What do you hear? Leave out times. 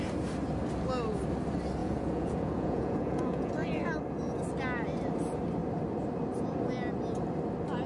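Steady, loud airliner cabin noise in cruise flight, the rumble of engines and airflow. Faint voices can be heard over it.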